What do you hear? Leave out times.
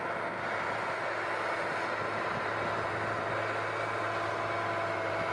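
Ford 8830 tractor's six-cylinder turbo diesel engine running steadily under load, pulling a disk through sod.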